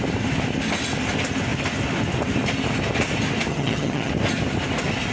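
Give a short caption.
Two Pakistan Railways passenger trains passing each other at close range on adjacent tracks: a steady loud rush of steel wheels on rail, with rapid clickety-clack over the rail joints.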